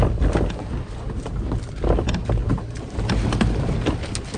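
A plastic sit-on-top kayak hull being dragged over dirt, grass and brush: a low scraping rumble with irregular knocks and crackles throughout.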